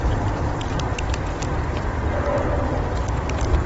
sunny and very cold afternoon, river Spree partly frozen, ice cracks and industrial ambience
(Sony PCM D50, DPA4060)